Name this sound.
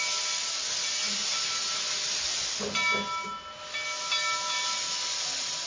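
steam locomotive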